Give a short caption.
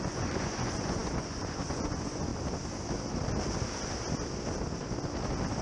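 Motorcycle riding at road speed, heard as heavy wind noise on a bike-mounted microphone. The engine's steady note runs underneath, drifting slightly lower and back up.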